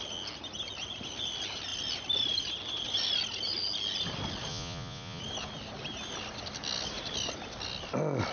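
A colony of Arctic terns calling continuously, many overlapping short, high chirping calls. One brief louder burst comes near the end.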